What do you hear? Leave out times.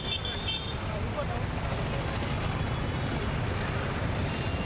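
Steady street traffic noise with a heavy low rumble of engines.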